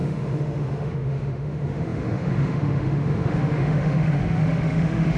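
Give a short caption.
A field of 358 small-block dirt modified race cars racing around a dirt oval, many V8 engines running hard at once in a loud, steady drone.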